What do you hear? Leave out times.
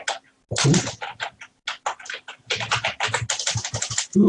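Typing on a computer keyboard: a quick, irregular run of key clicks.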